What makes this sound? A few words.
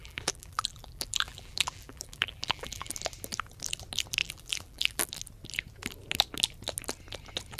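mouth sounds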